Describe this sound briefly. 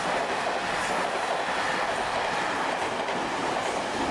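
JR Freight M250 Super Rail Cargo electric freight train passing at speed, its container wagons' wheels clattering over the rail joints.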